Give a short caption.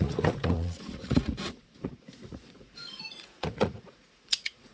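Irregular knocks and thumps of movement against a wooden boat's hull and seats.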